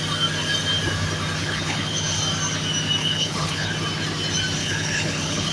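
Diesel engine of a Caterpillar 302.5 mini excavator running steadily, with a thin high squeal coming and going over it.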